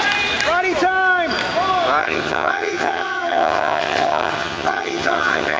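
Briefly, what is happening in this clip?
Several voices shouting short calls in a gym, rising-and-falling cries coming one after another and overlapping.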